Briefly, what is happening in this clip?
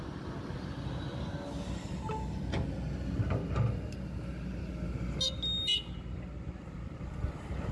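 Kobelco crawler excavator's diesel engine running steadily under load as it digs.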